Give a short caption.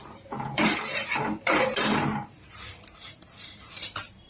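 Metal spoon scraping soaked foxtail millet out of a bowl into a pressure cooker of coconut milk and water.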